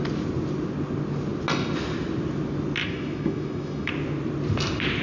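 Snooker cue and balls clicking during a shot: a sharp click, the loudest, about one and a half seconds in, followed by four or five lighter clicks of balls striking each other and the cushions, over quiet arena room tone.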